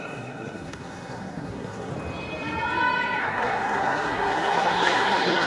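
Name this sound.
voices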